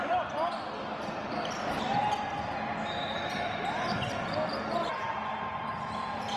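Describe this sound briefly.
Live basketball game sound in a large gym: a basketball bouncing on the hardwood court under a steady hubbub of players' and spectators' voices echoing in the hall.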